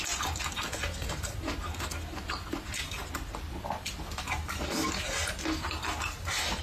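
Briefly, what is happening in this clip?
Close-miked eating of rice, greens and braised meat: chewing and wet mouth sounds, with chopsticks clicking against a ceramic bowl, and a couple of longer, louder stretches of eating noise.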